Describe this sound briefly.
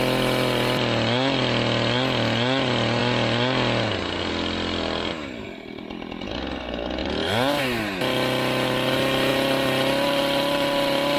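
Gas chainsaw running at full throttle while crosscutting a rough-sawn timber beam, its engine pitch dipping several times under load.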